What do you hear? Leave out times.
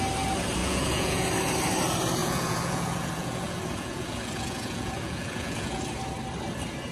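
Passenger train coaches rolling past on the rails with a steady rumble. Over it, a level-crossing alarm sounds two alternating tones, one high and one lower, in a steady repeating pattern.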